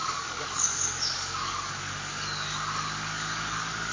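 Car engine idling as a steady low hum, with birds giving short high chirps about a second in and again near the end.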